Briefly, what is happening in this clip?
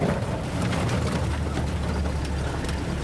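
Engine and road noise inside a moving jeep: a steady low rumble.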